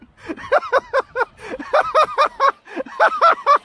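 A person laughing hard in quick ha-ha-ha bursts, three runs of it, the last near the end.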